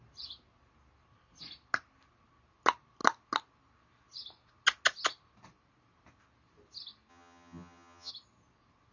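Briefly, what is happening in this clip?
Birds chirping: about six short, high chirps spread out. Between them come sharp clicks.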